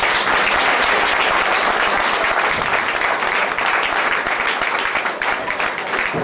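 An audience applauding loudly, breaking out suddenly and keeping up a dense, steady clapping.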